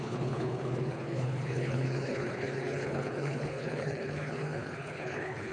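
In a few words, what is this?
race car engine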